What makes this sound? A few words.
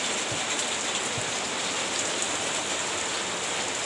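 rain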